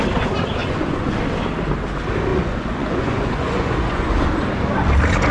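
Steady wind rushing over the microphone of a GoPro Hero 11 action camera on a moving bicycle, with a low rumble and no distinct tones.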